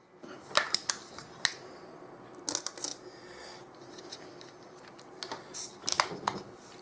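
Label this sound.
air rifle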